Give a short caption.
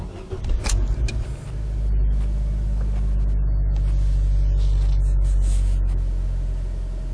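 Fiat Grande Punto 1.4 8v four-cylinder petrol engine cold-started in freezing weather, heard from inside the cabin.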